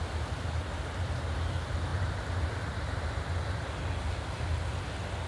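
Steady rush of a shallow, rocky river running over stones, an even noise without breaks.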